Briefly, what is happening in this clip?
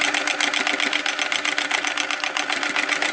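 Sewing machine running fast in long continuous runs, stitching glitter vinyl onto denim through a rubber foam stabilizer with the feed dogs lowered for free-motion sewing.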